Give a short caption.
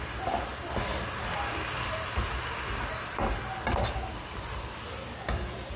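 Ground venison and potato chunks sizzling in a nonstick pot as they brown, stirred with a wooden spoon, with small scraping clicks.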